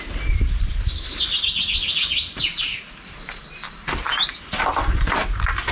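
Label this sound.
bird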